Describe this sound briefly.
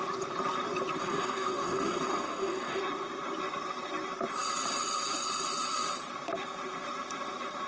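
Underwater ambience of a scuba dive recorded through a camera housing.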